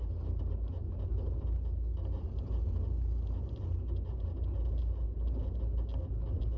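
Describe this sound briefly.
Demolition derby car's engine running loud and close, with a heavy low rumble, as the car drives across the dirt arena, heard from a camera mounted on the car.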